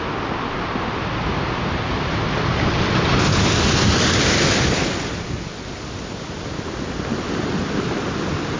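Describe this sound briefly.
Ocean surf.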